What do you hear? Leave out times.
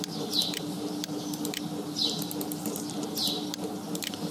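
Scattered clicks from a computer keyboard and mouse as text is edited, over a steady low hum. A bird gives three short falling chirps in the background.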